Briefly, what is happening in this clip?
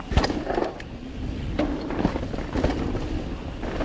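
Mountain bike riding down a dirt bike-park trail: tyres rolling over the dirt with wind rush on the microphone, and frequent rattles and knocks as the bike hits bumps.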